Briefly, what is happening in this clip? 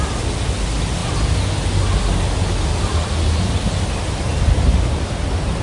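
Birds calling in short, high chirps, in scattered clusters, over a steady low outdoor rumble.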